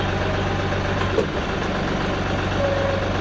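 Kioti NS6010 compact tractor's diesel engine idling steadily while the hydraulic grapple is cycled open and shut at idle, with a light clunk about a second in.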